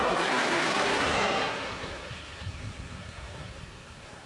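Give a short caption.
Small waves breaking and washing up on a sandy beach: two swells of surf.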